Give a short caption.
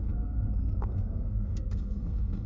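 Car engine running with a low rumble as the accelerator is pressed.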